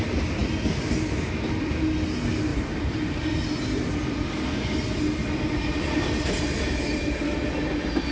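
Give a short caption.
Freight train cars rolling past close by, steel wheels on rail, with brief high squeals now and then.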